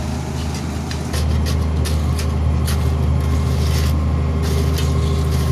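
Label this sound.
excavator engine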